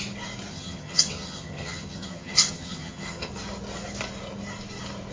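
A spoon stirring sauce in a stainless steel pot, scraping and tapping against the metal sides, with two sharper clinks about half a second in and a little before the middle. A steady low hum runs underneath.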